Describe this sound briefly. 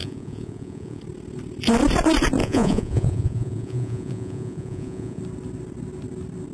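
A steady low engine-like rumble.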